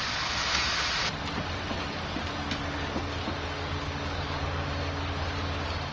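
Steady background noise with a low hum and a few faint ticks. The hiss drops suddenly about half a second in.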